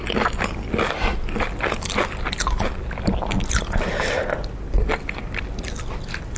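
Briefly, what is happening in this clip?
Loud, close-up chewing of a breaded fried chicken piece.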